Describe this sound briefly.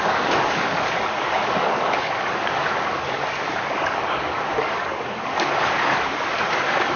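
Small waves of the Baltic Sea washing gently onto a sandy, stony shore.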